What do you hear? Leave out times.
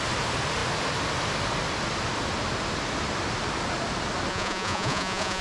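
Waterfall rushing steadily, an even, unbroken hiss of falling water.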